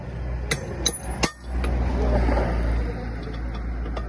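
Sharp metallic clinks on a steel tractor wheel rim as a tyre is worked off it: three in quick succession in the first second and a half and one more near the end, with a low rumble swelling underneath in the middle.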